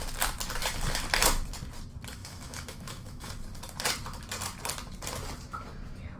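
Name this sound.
plastic wrapper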